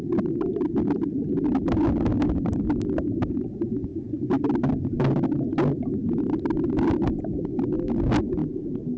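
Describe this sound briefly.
Muffled underwater noise picked up by a camera held under water: a loud, continuous low rumble of moving water, with many irregular sharp clicks and knocks.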